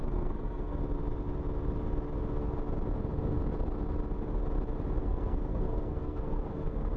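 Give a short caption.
Motorcycle engine running at a steady cruise, its tone drifting slowly in pitch, over a constant low rumble.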